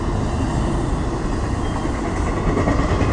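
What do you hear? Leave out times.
Circus train's cars rolling past.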